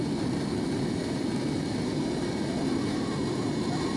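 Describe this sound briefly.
Metroboard electric skateboard rolling at speed over coarse asphalt: a steady, loud, low road rumble from the wheels, with a thin high whine from the electric drive running along above it.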